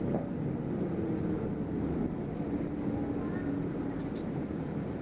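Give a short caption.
Interior of a city bus under way: steady engine and road noise.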